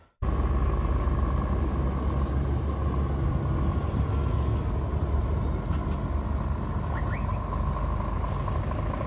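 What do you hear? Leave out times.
Heavy trucks' diesel engines running as they drive slowly past.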